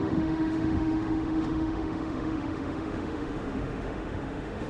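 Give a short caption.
Freight and bunk cars of a work train rolling past at low speed: a steady rumble and rattle of wheels on the rails.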